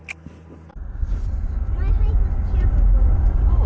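Steady low road and engine rumble inside a moving SUV's cabin, starting abruptly about a second in. A single sharp click comes just before it.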